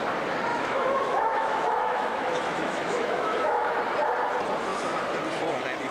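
Dogs whining and yipping, with a couple of drawn-out whines, over steady crowd chatter.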